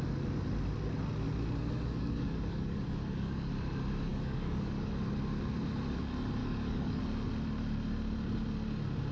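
Rusi Classic RC250 motorcycle engine running under way, heard from the rider's seat. Its steady note sits a little higher through the middle and drops in pitch near the end.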